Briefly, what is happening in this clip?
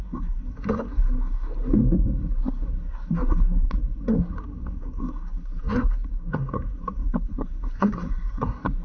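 Water sloshing around a small boat, with irregular knocks and thuds from handling on board and a steady low rumble.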